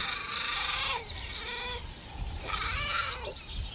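Leopard cub calling twice with high-pitched cries, the first about a second long, the second a little shorter, over a steady low rumble.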